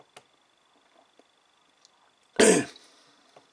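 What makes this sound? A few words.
cough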